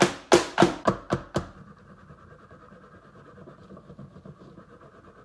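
A plastic bonbon mold filled with ganache is rapped on the work surface about six times in quick succession, roughly four knocks a second, then jiggled back and forth against the surface in a steady low rattle, which settles and levels the filling in the cavities.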